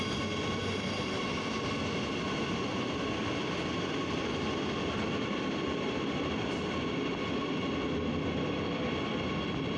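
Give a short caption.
Madrid Metro train approaching through the tunnel and pulling into an underground platform.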